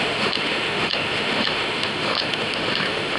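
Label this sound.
footsteps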